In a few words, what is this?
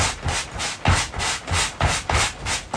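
paper rubbing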